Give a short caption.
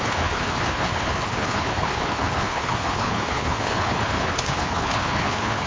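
Steady rainfall, an even hiss of many drops.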